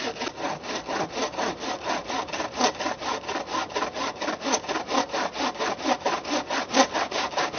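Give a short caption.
Bow saw cutting through a log in steady back-and-forth strokes.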